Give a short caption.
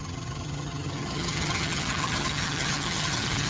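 High-pressure water jets of a touchless automatic car wash spraying the car, heard from inside the cabin.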